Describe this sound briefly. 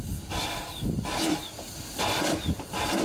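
Narrow-gauge steam locomotive working slowly, its exhaust chuffing in steady, evenly spaced beats over a steam hiss.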